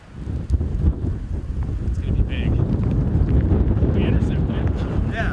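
Strong wind buffeting the microphone: a heavy, gusty low rumble that starts suddenly about half a second in and keeps on.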